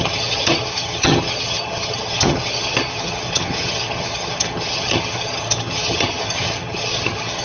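HD35K high-pressure PCP hand pump being worked to fill an air cylinder toward 300 bar: metallic clicks and clunks from the strokes, irregularly spaced, over a steady low hum.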